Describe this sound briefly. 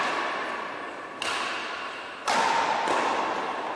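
Badminton rackets striking a shuttlecock in a rally.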